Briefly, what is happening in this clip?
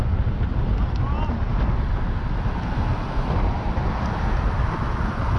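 Wind buffeting the microphone of a camera on a road bike ridden at speed, with road noise beneath.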